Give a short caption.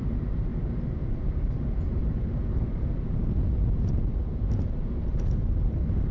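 Steady road and engine noise inside a car's cabin cruising at highway speed.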